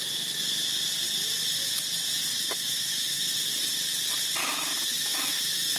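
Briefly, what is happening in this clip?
Steady, high-pitched insect drone in several pitches at once, going on without a break.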